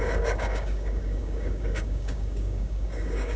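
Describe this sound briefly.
Black Sharpie marker drawing on paper: faint scratching of the felt tip across the sheet in a few short, separate strokes.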